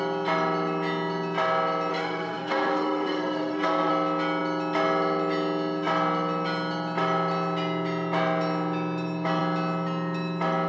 Суздаль, Владимирская обл., Россия - Bell concert
One of the bell concerts in the Spaso-Efimiev Monastery (Monastery of Saint Euthymius), which take place in the beggining of every hour in a day.
Recorded with Zoom H2n near the bell tower.
Владимирская область, Центральный федеральный округ, Россия